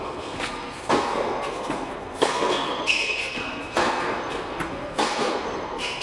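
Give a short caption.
Tennis rally in an indoor hall.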